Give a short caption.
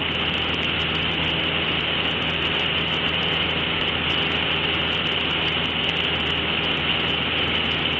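Light propeller aircraft's engine and propeller droning steadily, heard from inside the cabin.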